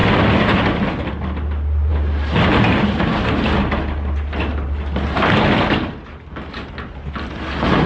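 Corrugated metal roll-up door of a portable storage container being unlatched and raised by hand, rattling in several loud surges over a low rumble.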